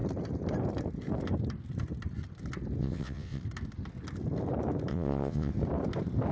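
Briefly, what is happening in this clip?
Wind rushing over the microphone of a moving bicycle in gusts, with scattered light clicks and rattles from the bike as it rides.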